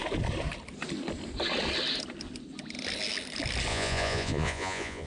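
A hooked fish splashing and thrashing at the water's surface right beside the boat, with low knocks and rubbing of clothing against the body-worn camera.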